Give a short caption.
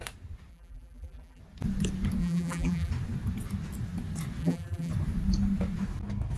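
Scattered light taps and clicks of a cat batting a small toy on a tile floor, over a low rumble.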